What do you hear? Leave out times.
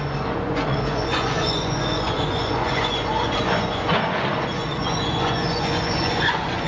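Heavy diesel earth-moving machine running steadily, with a low engine drone and repeated metal clanks and high-pitched metal squeals throughout.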